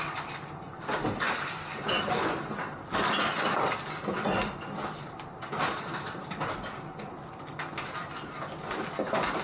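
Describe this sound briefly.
Irregular clattering, knocks and scrapes of objects being handled and pulled out through a minivan's broken rear hatch window.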